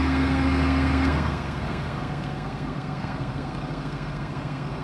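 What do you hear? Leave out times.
Fire engine's diesel engine idling with a steady drone.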